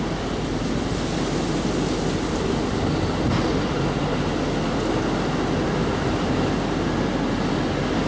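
Steady low rumbling outdoor background noise, with a small knock about three seconds in.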